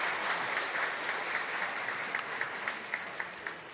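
A crowd applauding, dense at first and thinning out into scattered separate claps as it dies away.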